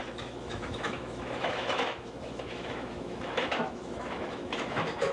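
A baby handling a stiff picture book and plastic toys on a high-chair tray: irregular knocks, clatters and rustles.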